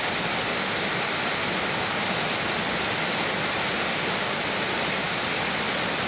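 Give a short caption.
Loud, steady rush of white water tumbling over rocks in a small waterfall, an even unbroken hiss with no changes.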